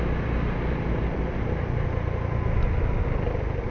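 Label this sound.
motorcycle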